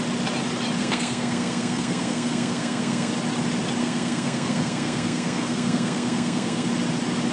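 Steady low hum of running workshop machinery, one constant tone that does not change. A light metallic clink at the start and another about half a second in as the magnesium chainsaw case is handled.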